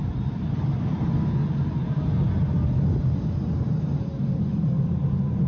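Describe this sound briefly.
Train running on the track, a heavy low rumble that swells and fades.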